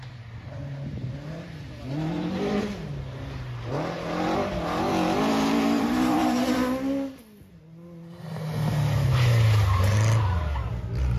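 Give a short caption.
Rally car engines revving hard as cars pass one after another, the pitch climbing and dropping with each gear change and lift-off. The sound breaks off sharply a few times between passes.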